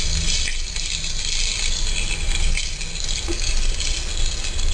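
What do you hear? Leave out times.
Hot oil sizzling in a nonstick wok as boiled potatoes fry with sautéed onions, a steady hiss with a few light knocks.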